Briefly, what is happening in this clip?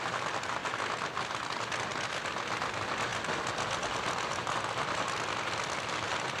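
Drag-racing engine running steadily, a loud, dense crackle with no clear pitch that holds without a break.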